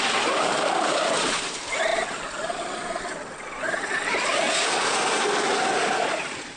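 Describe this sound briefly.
Traxxas X-Maxx 8S brushless electric RC monster truck driving hard: a whine from the motor and drivetrain that rises and falls, over the noise of big tyres churning wet dirt.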